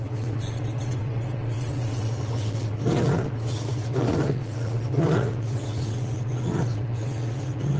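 D2 steel knife edge, held at a fixed angle by a clamp-on guide, scraping back and forth across the coarse side of a sharpening stone, grinding to form the edge's apex. The strokes grow louder about three seconds in and then come about once a second.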